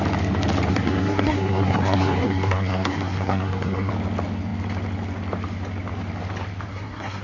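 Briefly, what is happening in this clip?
Ford pickup truck's engine running as it pulls away and drives off, a steady low hum with crackle from the tyres on packed snow, slowly fading with distance.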